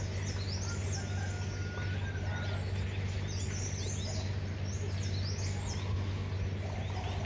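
Small birds chirping over and over in quick, high, downward-sliding notes, over a steady low hum.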